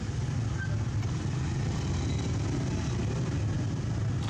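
Steady low rumbling background noise that holds an even level throughout, with a faint click near the end.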